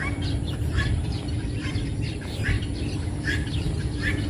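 Birds chirping outdoors: short, high, falling chirps repeated about once a second, over a faint steady low hum.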